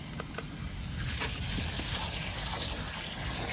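Water from a garden hose spraying onto fish on a concrete slab, a steady hiss that starts about a second in, after a few light clicks.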